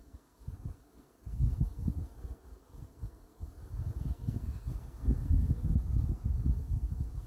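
Honeybees buzzing close to the microphone at a beehive, coming and going in uneven low bursts, with a near-quiet lull about half a second in.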